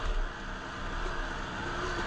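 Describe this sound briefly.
Honda CR250R single-cylinder two-stroke dirt bike engine running under way, its revs rising and falling with the throttle, with a low rumble underneath and a few sharp knocks.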